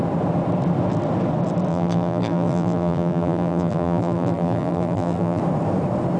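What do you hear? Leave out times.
Steady cabin drone of a Boeing 777-300 in cruise, the engines and airflow heard from inside the cabin, with a low even hum and a few faint clicks.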